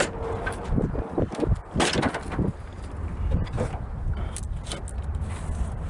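Knocks and clicks from handling a Jeep Wagoneer's opened-up tailgate, the loudest a sharp knock about two seconds in, over a low steady rumble.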